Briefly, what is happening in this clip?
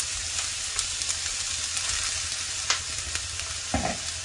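Shredded cabbage and carrots sizzling in hot oil in a steel wok.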